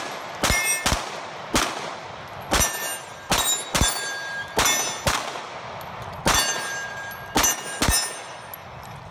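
A Tanfoglio EAA Witness Stock III pistol fired about a dozen times at an uneven pace, most shots followed by the ring of hit steel targets. The last shot comes about 7.5 seconds in, and its echo and ringing fade away.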